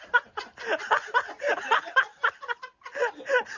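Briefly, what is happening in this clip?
People laughing, in quick repeated bursts of voice with some unclear chatter mixed in.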